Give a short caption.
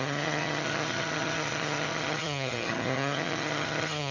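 Tanaka 22cc two-stroke brush cutter engine being test-run: it idles.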